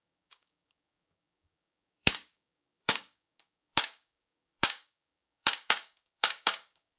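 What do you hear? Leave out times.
FNX-45 Tactical gas blowback airsoft pistol with a mock suppressor firing, each shot a sharp crack with the slide's blowback clack.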